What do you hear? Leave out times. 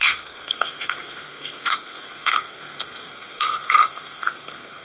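Small plastic clicks and taps as plastic bottle caps are handled and fitted onto a wooden barbecue skewer.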